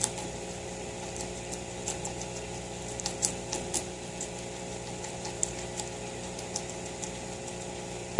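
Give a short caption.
Guinea pig chewing leafy greens.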